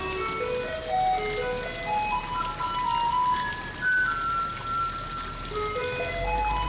No. 42號, Fuhou Street, North District, Hsinchu City, Taiwan - East Fountain in the Moat Park
Along the water's edge in the moat park, a basic fountain splashes near a bridge. A garbage truck plays its tune as it drives down the street. Unidentified animals make a ruckus from several floors up inside an apartment building. Stereo mics (Audiotalaia-Primo ECM 172), recorded via Olympus LS-10.
臺灣省, 臺灣